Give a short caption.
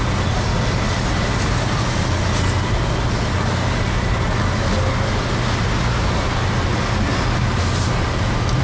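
Steady low rumble of background noise, like traffic or running machinery, holding level throughout with a deep hum underneath.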